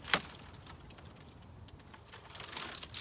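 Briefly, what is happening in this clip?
Long-handled loppers cutting small branches of a dormant fruit tree: scattered clicks and snaps of the blades and twigs.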